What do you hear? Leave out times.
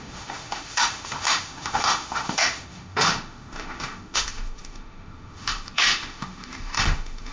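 A cardboard hobby box of hockey cards being opened and handled, with the small inner boxes pulled out and set down: scattered sharp clicks and taps of cardboard, with short stretches of rustling and tearing of packaging.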